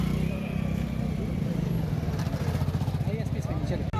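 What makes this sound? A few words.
motorcycle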